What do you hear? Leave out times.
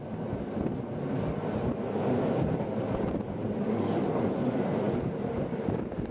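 Rhaetian Railway train running, heard at an open carriage window: a steady rumble of wheels on rails.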